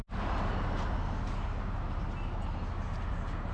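Motorcycle engine idling with a steady, loud low rumble, coming in suddenly after a brief gap about two-thirds of half a second in.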